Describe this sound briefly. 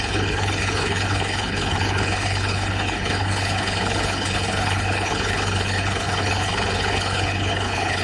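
DTH borewell drilling rig boring through rock with an 8-inch down-the-hole hammer bit: a rapid, continuous hammering rattle over the steady low drone of the rig's engine and air compressor.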